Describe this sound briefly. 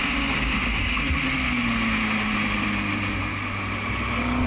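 Formula Renault 2.0 single-seater's 2.0-litre four-cylinder engine heard from the cockpit at speed, its pitch climbing in steps as it shifts up through the gears on the straights and falling as it slows into corners, several times over.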